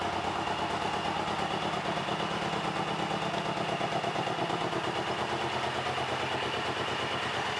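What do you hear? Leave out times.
Suzuki Boulevard C109R's 1783 cc V-twin idling steadily, having just been started.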